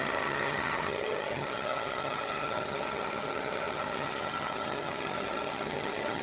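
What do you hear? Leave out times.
A few sharp clicks from plastic film being pressed onto tape.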